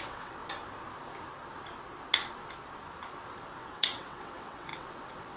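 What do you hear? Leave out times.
Small flush-cut side cutters snipping the plastic case of a garage-door remote.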